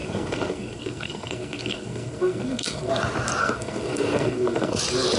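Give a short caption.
A person eating close to the microphone, biting and chewing pieces of a shrimp boil, with a few sharp wet clicks.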